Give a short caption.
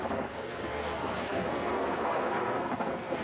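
Wind blowing across the microphone on a boat, a steady rushing noise with a few louder gusts, over the general noise of the boat on the water.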